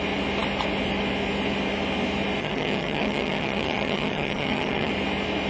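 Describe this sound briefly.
Steady hum and hiss of a running computer's cooling fan, with one low steady tone under it.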